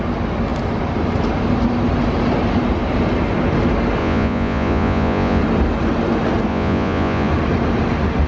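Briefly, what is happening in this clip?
Freight train of pressure-gas tank wagons hauled by a diesel shunting locomotive rolling past, its rumble growing steadily louder as the wagons draw close.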